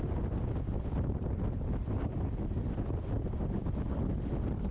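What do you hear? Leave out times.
Wind rushing over the microphone with the engine and tyre noise of a motorcycle cruising along a road, steady throughout.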